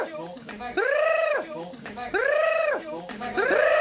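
A high, pitched call that rises and falls in a single arch, repeated at very even spacing about every 1.3 seconds like a loop, three times. Near the end two copies overlap.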